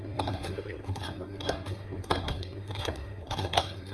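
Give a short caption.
A black Labrador gnaws a hard antler-shaped chew, her teeth clicking and scraping on it in quick, irregular runs.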